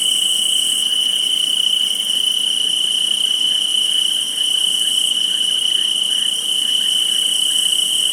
Dadia, Greece, crickets and bushcrickets in grape wineyard
greece, crickets, night
Soufli, Greece